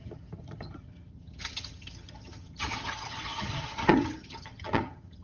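Water sloshing and spilling from an APEC RO-90 reverse osmosis filter housing as the water-filled canister is spun off and pulled away: about a second of splashing from about two and a half seconds in, ending in a sharp knock, with a second, lighter knock just before the end.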